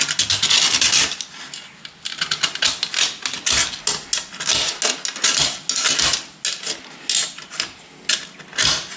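Hand deburring tool scraping around the cut edge of a hole in aluminium chequer plate: a run of quick, irregular scrapes and clicks as the blade knocks the sharp edge off.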